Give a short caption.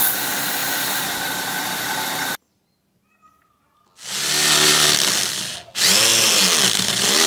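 Power drill running in five separate bursts, drilling into plywood. The first burst holds a steady speed; in the later ones the motor's pitch rises and falls as the trigger and the load change.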